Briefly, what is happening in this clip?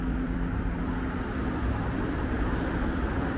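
Road traffic on a city boulevard.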